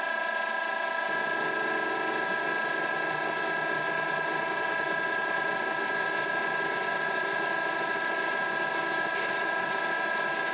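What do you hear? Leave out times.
A few light clicks.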